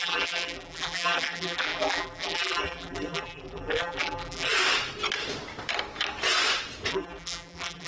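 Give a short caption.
A ratchet wrench tightening the motor's mounting bolts into a wooden table.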